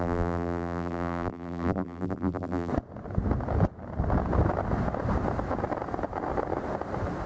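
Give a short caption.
Fireworks display: a dense, continuous barrage of aerial shell bursts and crackle, the bangs overlapping one another.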